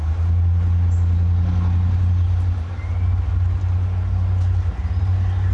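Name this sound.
machine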